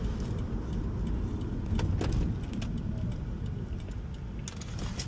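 Inside a Toyota Prius cabin: a steady low road and tyre rumble as the car slows for a left turn, with a few light clicks and rattles around the middle and again near the end.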